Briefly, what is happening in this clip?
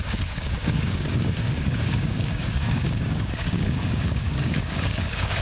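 Water gushing steadily from a tank truck down a wooden chute and splashing into a pond, over a steady low rumble.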